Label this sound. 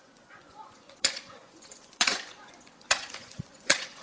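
wood knocking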